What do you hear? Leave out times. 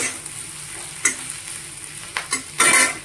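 Food going into hot oil in a pan.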